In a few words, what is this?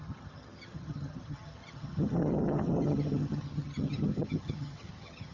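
lapwing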